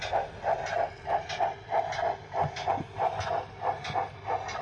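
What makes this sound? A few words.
model locomotive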